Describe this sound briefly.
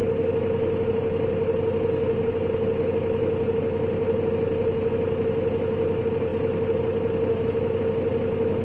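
Inside a Mercedes-Benz Citaro city bus, the engine idles under a steady high hum.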